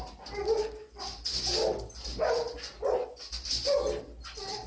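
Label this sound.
dog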